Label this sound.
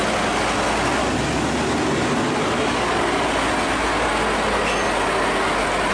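crane engine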